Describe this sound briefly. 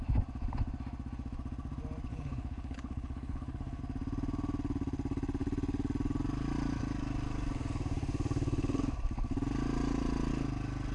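Honda XR500's single-cylinder four-stroke engine running while ridden at low speed, the revs rising and falling again and again.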